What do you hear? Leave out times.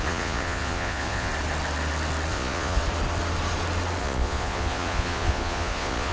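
Aprilia RS250's two-stroke V-twin engine running on the move, its pitch rising and falling as the rider works the throttle, under heavy wind rush and rumble on the bike-mounted microphone.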